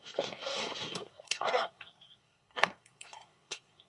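Rustling and crinkling of the gaming mouse's packaging as it is handled, with a few sharp clicks and taps. The crinkling comes in the first two seconds and the scattered clicks later on.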